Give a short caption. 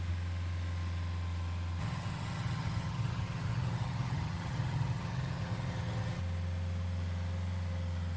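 Rayco RG50 stump grinder's engine running at a steady speed, a loud, unchanging low drone.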